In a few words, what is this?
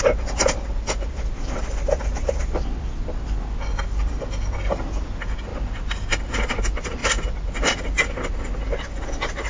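bolts handling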